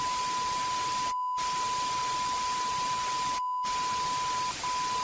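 Television static hiss with a steady high test-tone beep over it. Both cut out twice for a moment, and the beep drops out briefly near the end.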